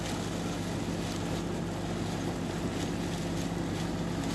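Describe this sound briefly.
IMT 577 DV tractor's diesel engine running steadily under load as it drives and pulls a SIP Tornado 80 corn picker through standing maize, with the picker's mechanism clattering along beneath.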